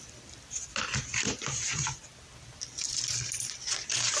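Hands handling a cardboard oracle-card box and its paper guidebook on a cloth-covered table: a few light taps and clicks, then a stretch of paper and cardboard rustling near the end.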